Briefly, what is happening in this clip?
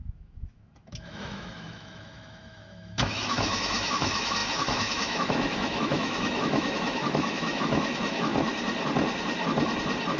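Mercedes M103 straight-six turned over by its starter with spark and fuel disabled, for a compression test on one cylinder.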